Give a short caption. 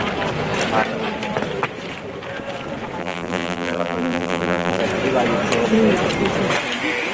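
Sea waves washing onto a beach with wind, as a steady hiss of surf that jumps in level at a few points.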